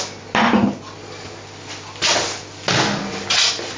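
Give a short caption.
A few sharp knocks and thuds as a hot glass pudding bowl is set down on a metal trivet and handled with oven gloves, over a low steady hum.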